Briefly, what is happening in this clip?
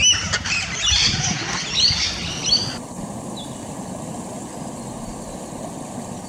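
Parrots at a feeder, mostly rainbow lorikeets with king parrots, screeching and chattering.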